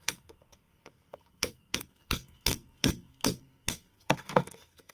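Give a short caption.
A flat metal pick scraping and chipping at packed dirt and gravel around an embedded stone, in a long run of sharp clicks and scratches.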